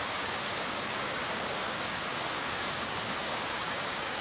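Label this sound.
jet engine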